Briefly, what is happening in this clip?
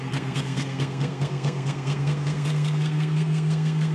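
Super farm class pulling tractor's turbocharged diesel engine pulling a weight-transfer sled.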